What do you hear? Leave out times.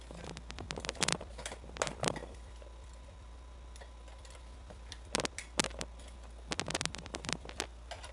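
Plastic clicks, knocks and rattles of an LED ring light's ring being handled and fitted onto its stand mount, in scattered bursts over a steady low hum.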